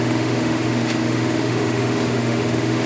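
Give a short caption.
Band sawmill's machinery running steadily with a continuous engine-like hum.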